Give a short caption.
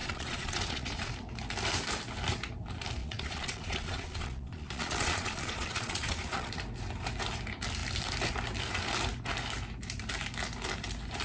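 Plastic shower cap crinkling and rustling as it is pulled over the hair and adjusted by hand, close to the microphone, in uneven rustles.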